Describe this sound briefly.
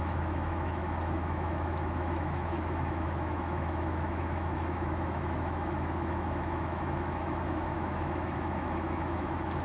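Steady cabin drone of a Boeing 737-800 in flight, heard from a window seat over the wing: the hum of its CFM56-7B turbofans and the rush of air past the fuselage, with a strong low hum underneath that does not change.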